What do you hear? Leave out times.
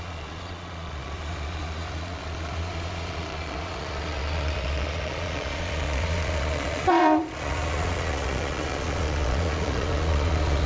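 Six diesel-electric freight locomotives (SCT, CSR and EL classes) rolling past under power as they pull a train out of the depot, with a steady low engine rumble that grows louder as the units come level.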